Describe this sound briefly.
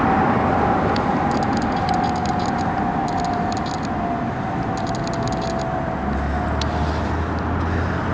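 Road traffic with a fire engine's siren holding one tone that slowly falls in pitch and fades.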